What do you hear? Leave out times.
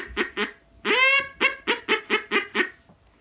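Homemade reed duck call, made of two plastic tubes with a wooden tone board, blown in quacks meant to imitate a young duck. Three single quacks come first, well spaced.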